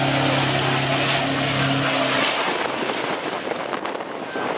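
Off-road 4x4 vehicle engine running hard at a steady pitch, dying away after about two seconds and leaving a rushing noise.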